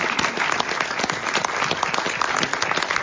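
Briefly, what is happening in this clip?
Audience applauding steadily, a dense run of hand claps.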